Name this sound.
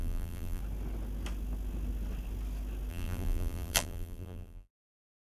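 room hum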